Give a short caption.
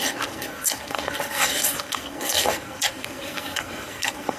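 A person eating pork ribs with their fingers, close to the microphone: chewing, biting and wet mouth clicks.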